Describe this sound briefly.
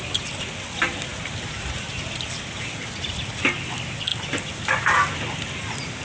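Close eating sounds: fresh lettuce and food handled by hand, with chewing and scattered mouth clicks and crackles.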